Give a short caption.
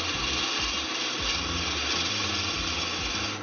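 A turning tool cuts a spinning mountain ash (rowan) blank on a wood lathe, a loud, continuous scraping hiss of wood being shaved away over a steady hum.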